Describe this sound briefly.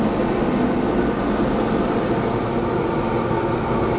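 Wood lathe running steadily while sandpaper is held against the spinning sapele bowl, with a steady hiss of sanding over the machine noise.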